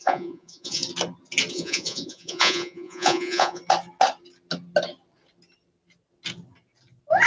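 Rasping strokes of something being rubbed over a perforated sheet-metal grater, about two strokes a second, stopping a couple of seconds before the end. Near the end a loud, high, wavering cry.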